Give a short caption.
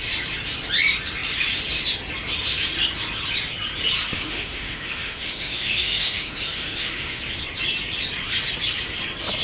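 Young budgerigar chattering and warbling without pause: a stream of soft chirps, short rising whistles and sharp clicks.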